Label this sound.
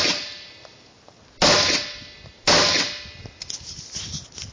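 handgun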